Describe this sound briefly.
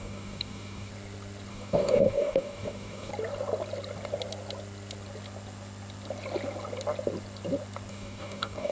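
Muffled underwater water noise picked up by a submerged camera: irregular sloshing and bubbling surges as it moves through the water, over a steady low hum.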